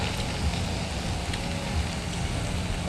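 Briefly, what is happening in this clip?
Meat and broth in a moo kratha grill pan over a charcoal stove, sizzling steadily. There are a few light clicks of chopsticks and metal tongs against the pan.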